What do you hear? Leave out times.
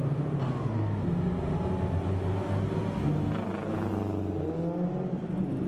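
Vintage sports-car engines revving as the cars accelerate away one after another.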